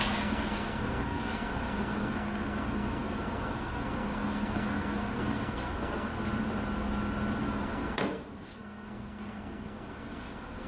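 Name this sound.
spray paint can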